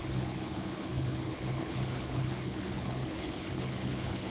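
Potatoes, pointed gourd and spice masala sizzling as they fry in a kadai: a steady hiss, with a steady low hum underneath.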